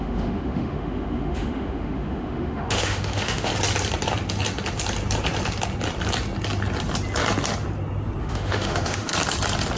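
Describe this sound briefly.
Crinkling plastic food packaging being handled: a few scattered clicks.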